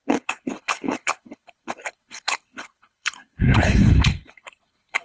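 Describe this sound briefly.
Close-miked chewing of crispy Korean fried chicken and kimchi greens: many sharp crunches and wet mouth clicks, broken by a few short low thuds.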